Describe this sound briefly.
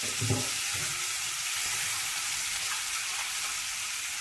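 Chicken drumsticks frying in hot oil in a grill pan.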